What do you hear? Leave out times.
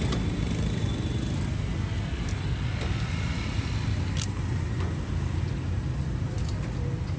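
Busy street-market ambience dominated by a steady low rumble of traffic and motorbikes.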